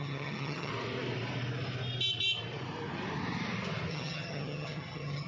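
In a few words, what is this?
motorcycle traffic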